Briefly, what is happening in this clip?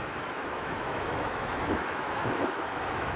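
Airbus A330-300 jet engines at take-off power during the take-off roll: a steady, distant rushing roar mixed with wind on the microphone.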